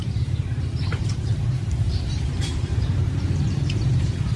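Hino F20C V8 diesel engine idling steadily, recharging the air tanks between drain-outs, with a few faint clicks.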